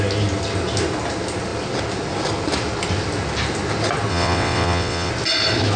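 Small clicks and scrapes of a metal utensil dipping into a cup of icing and spreading it over rolls in a dark metal baking pan, with one sharp ringing clink of the utensil against the pan near the end.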